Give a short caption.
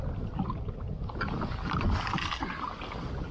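Water moving around a kayak's plastic hull on a river, with a steady low rush of wind and water.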